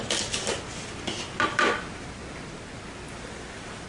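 Knife cutting an aji limon chile pepper open lengthwise: a few light clicks in the first second, then two sharper knocks of the blade at about one and a half seconds in.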